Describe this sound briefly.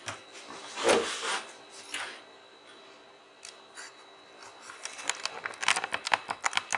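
Handling noise: an LED backlight strip and other objects sliding and scraping on a desk, a couple of rubbing scrapes.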